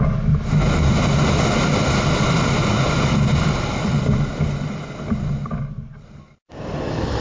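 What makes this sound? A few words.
balloon burner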